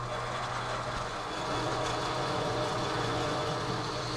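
Metal lathe running, its chuck spinning, while a small boring bar cuts into a heat-treated 4140 steel part: a steady machine hum with a few held tones over an even rushing noise. The machinist is not happy with how this bar is cutting.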